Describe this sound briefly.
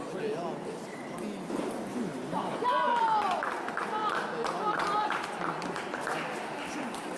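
Sharp, irregular clicks of table tennis balls striking bats and tables in a busy sports hall, over steady crowd chatter.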